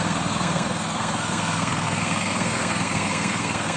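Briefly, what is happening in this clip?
Eicher 188 18 HP mini tractor's diesel engine running steadily under load as it pulls a loaded trailer.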